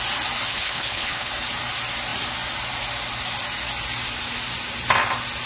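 Jaggery syrup sizzling and steaming in a hot frying pan over grated coconut, a steady hiss, with a short scrape near the end.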